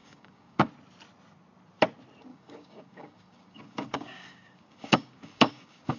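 A small hammer striking a nail into a weathered wooden board in a child's uneven, irregular blows: about five loud sharp strikes with a few softer taps between, two of them close together near the end.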